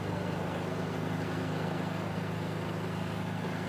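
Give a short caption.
Briggs & Stratton vertical-shaft mower engine catching on a recoil pull and running steadily on full choke.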